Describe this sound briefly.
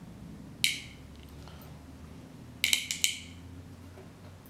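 Small steel ball bearings, about 3.16 mm across, clicking against each other and the metal of a linear guide carriage as they are handled and loaded back in.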